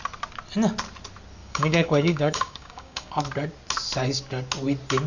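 Typing on a computer keyboard: irregular runs of quick keystrokes.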